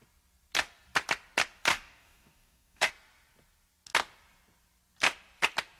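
About a dozen sharp percussive hits at uneven spacing, each with a short echoing tail.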